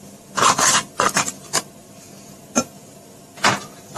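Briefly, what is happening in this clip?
Wooden spatula scraping soft labneh cheese into a glass mixing bowl.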